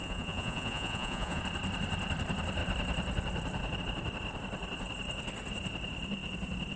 Italian tree cricket is present in most of Europe, especially in the countries around the Mediterranean. The northern boundary runs through northern France, Belgium, southern Germany, the Czech Republic and southern Poland. Adults can be encountered from July through October. These crickets are mainly nocturnal. The males rub their wings together to produce a subtle but constant. They sing from about five o'clock until three o'clock in the morning. After mating, the female lays her eggs in plant stems, especially in grape. In June the nymphs live in the tissue and leaves of the plant. A few days after the last molt the male begins to sing. The hum is coming from the highway bellow.
Praha, Česko, 6 January